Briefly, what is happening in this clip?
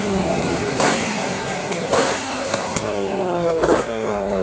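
Several vintage two-stroke motorcycle engines running at once.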